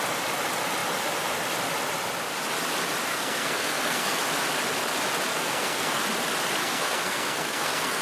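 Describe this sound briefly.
Small waterfall and rapids on a rocky mountain stream: a steady rush of water pouring and splashing over rocks into a pool.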